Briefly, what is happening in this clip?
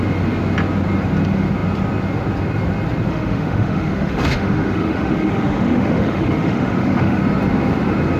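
Steady mechanical drone of a parked Boeing 747-400.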